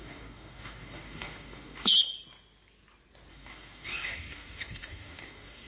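A pet parrot screeching in free flight: one loud, short, shrill call a little over one and a half seconds in, then a short run of quieter arching calls about two seconds later.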